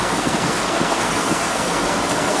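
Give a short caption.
Off-road 4x4 vehicle engine running under a loud, steady rushing noise.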